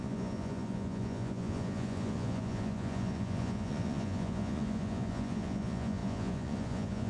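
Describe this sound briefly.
Steady in-flight noise of a C-130 Hercules's four Allison T56 turboprop engines and propellers, heard from aboard the aircraft: a loud, even drone with a low hum and faint steady tones above it.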